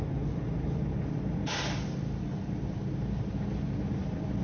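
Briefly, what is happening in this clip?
Heavy truck's diesel engine running steadily at low speed, heard from inside the cab as a low drone.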